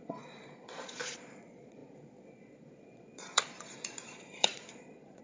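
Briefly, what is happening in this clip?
Metal kitchenware clinking.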